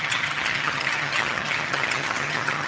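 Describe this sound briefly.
Audience applauding.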